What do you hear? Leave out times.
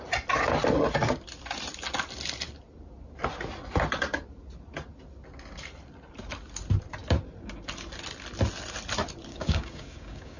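Cardboard packaging being handled: the box and its insert rubbing and scraping, with irregular soft knocks and clicks as a keyboard is lifted out.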